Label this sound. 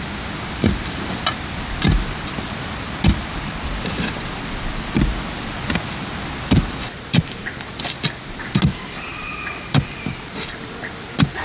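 hoe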